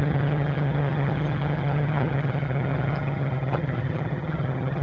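Motorcycle engine running at a steady, even pitch while the bike rolls along a rough dirt road, heard from the rider's seat.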